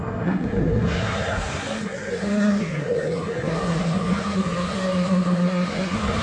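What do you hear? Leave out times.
Brushless motors and propellers of an iFlight Nazgul Evoque 5-inch FPV quadcopter, heard from its onboard camera in flight: a loud, continuous buzzing tone whose pitch rises and falls as the throttle changes.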